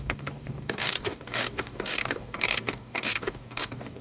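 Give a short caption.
Socket ratchet clicking in quick irregular runs as 8 mm bolts are backed out of a car's overhead console.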